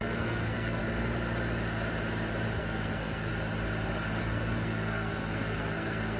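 Small boat's motor running steadily underway, a constant low drone over a hiss of water and wind.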